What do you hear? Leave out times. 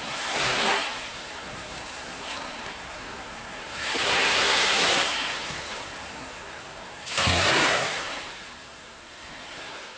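Ocean waves breaking on a shore.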